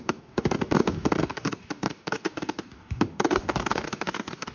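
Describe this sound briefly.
Aerial fireworks display.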